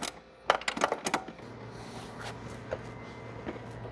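Wrenches clicking and clinking on the steel bolts of a snowmobile's A-arm mounts as they are tightened, in a few quick bursts in the first second and a half. After that only a faint steady low hum.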